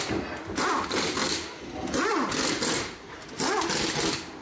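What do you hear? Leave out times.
Pneumatic impact wrench driving a car wheel's lug nuts, fired in many short bursts one after another with a few longer pauses.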